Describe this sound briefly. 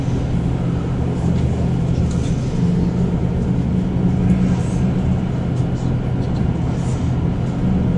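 Saarbahn tram heard from inside the passenger car as it runs: a steady low hum of the drive and rolling wheels, with a few light clicks and rattles.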